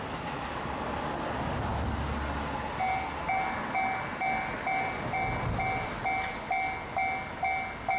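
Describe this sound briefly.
Trains running past a level crossing, wheels clattering on the rails.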